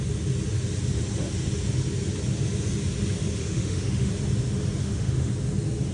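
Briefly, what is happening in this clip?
Steady commercial-kitchen noise at a flat-top griddle.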